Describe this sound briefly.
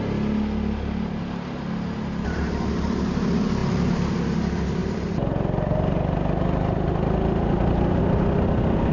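Go-kart engine running steadily under throttle, heard close up from the driver's seat as the kart laps the track.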